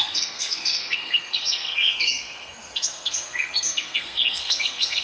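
Small birds chirping in the background: a steady run of quick, high, faint notes.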